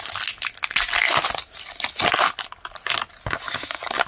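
Foil wrapper of a trading card pack being torn open and crinkled by hand: a run of irregular crackles, busiest in the first half with louder bursts about one and two seconds in, then thinning out.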